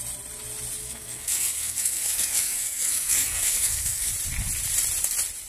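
A plastic bag rustling and crinkling as a hand rummages in it and pulls out fresh green fodder. The rustle starts about one and a half seconds in and dies down near the end.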